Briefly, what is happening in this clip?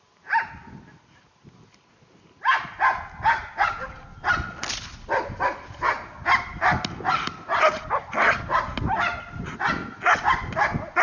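German shepherd barking at a decoy during protection work.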